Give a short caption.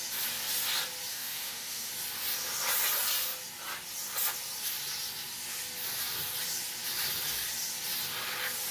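A vacuum running steadily with a constant whine as its hose is drawn over freshly clipped hair to suck up the cut hair, with a couple of brief louder rushes as the nozzle shifts against the head.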